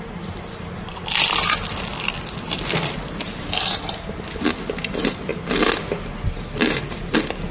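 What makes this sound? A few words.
chewing food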